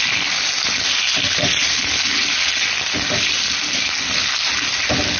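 Potato chunks sizzling steadily as they fry in hot oil in a kadai, with a silicone spatula now and then scraping the pan as it turns them.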